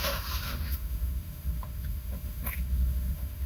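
A drink sipped through a straw, followed by small wet mouth clicks of chewing and swallowing, over a steady low rumble.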